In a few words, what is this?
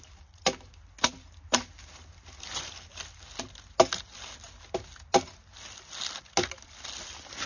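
knocking on wood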